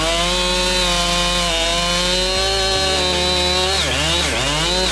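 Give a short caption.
Husqvarna 592 XP two-stroke chainsaw running at high revs while cutting through a large log. The engine pitch sags and recovers as the chain bites.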